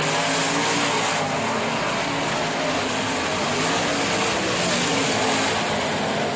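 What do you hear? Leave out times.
Dirt late model race cars' V8 engines running on a dirt oval, loud and continuous, their pitch rising and falling as the cars go past.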